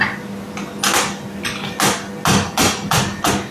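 Small hammer tapping a Cummins injector part on a workbench: a few light clicks of parts being handled, then, from about a second in, about seven sharp knocks, roughly three a second.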